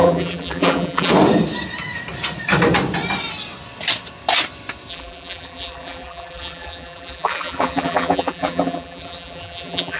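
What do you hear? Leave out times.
A small shop's window shutter and hinged awning panel being opened.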